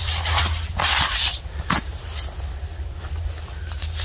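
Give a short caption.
Rustling of a waterproof dog coat being pulled over a Labrador's fleece jumper and its straps adjusted.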